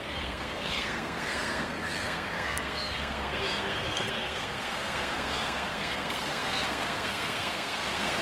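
Surf washing steadily onto the beach, with scattered short calls from a resting flock of terns and gulls.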